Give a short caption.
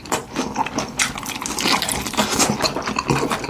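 Close-miked eating: jjapagetti noodles slurped and chewed with wet, sticky smacking mouth sounds, and sauced fried chicken drumsticks bitten into.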